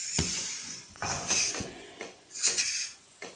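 Small electric motor and metal gear reduction of a 1/43-scale LDARC RC crawler whining as it crawls. A steady high whine in the first part gives way to several short bursts of drive as the throttle is blipped.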